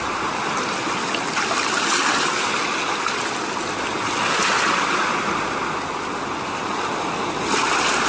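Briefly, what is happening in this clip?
Ocean surf.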